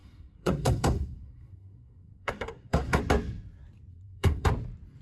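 Hammer tapping Hilti nail-screws into plastic anchors in a concrete-block wall, through a cork board's aluminium frame: sharp metallic taps in three quick bursts of two to five strikes each.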